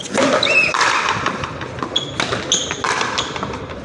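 Frontenis ball struck by rackets and smacking off the frontón wall: about five sharp, echoing hits during a rally, the loudest about half a second in, with a few brief high squeaks between them.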